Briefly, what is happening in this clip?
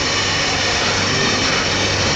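High-pressure commercial dishwashing machine running: a steady hissing rush over a low, even hum.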